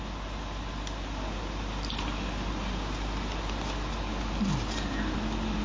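A person chewing a mouthful of Ramly burger, with faint wet mouth clicks, over a steady low room hum. A short falling 'mm' comes about four and a half seconds in.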